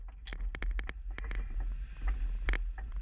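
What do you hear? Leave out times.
Vehicle pushing a red snow plow blade through snow: a steady low engine rumble with frequent clanks and knocks from the plow's lift chain and frame.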